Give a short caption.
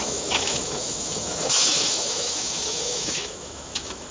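Live-steam model locomotive hissing steam steadily.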